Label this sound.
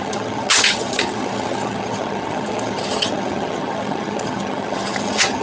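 clicks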